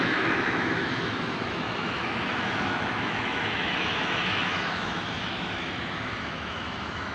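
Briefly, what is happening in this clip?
Twin Williams FJ44-3A turbofans of a Cessna Citation CJ3 business jet at taxi power.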